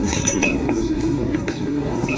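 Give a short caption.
Metal clinks and knocks of a hand tool and hands working against a steel sand-casting flask as casting sand is packed and rammed into the mould, over a steady hum.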